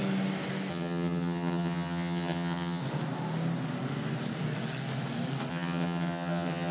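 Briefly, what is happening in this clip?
Several unlimited banger race cars' engines running and revving hard at once, their pitches rising and falling over one another.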